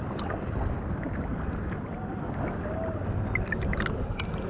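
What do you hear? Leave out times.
Seawater sloshing and lapping around a camera held at the surface, with small splashes and knocks.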